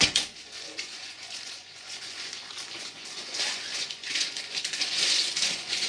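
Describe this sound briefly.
Handling noise from a handheld camera: dense rustling and small clicks all through.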